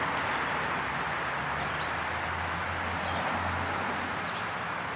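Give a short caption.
Muffled knocks and sloshing water heard through an underwater camera.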